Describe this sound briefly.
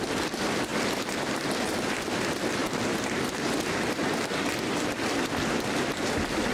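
A large audience applauding steadily, a dense, even clatter of many hands clapping that does not let up.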